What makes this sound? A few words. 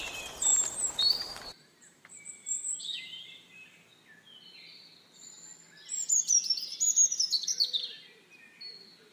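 birds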